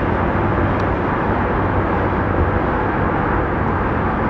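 Steady rushing jet noise from an Airbus A330-200 airliner on final approach with its landing gear down.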